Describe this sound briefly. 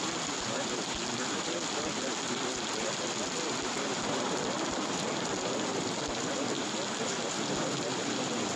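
Steady rain falling, an even continuous hiss with fine patter and no breaks.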